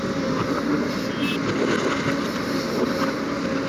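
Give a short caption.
JCB tracked excavator's diesel engine running steadily under load through a dig-swing-dump cycle.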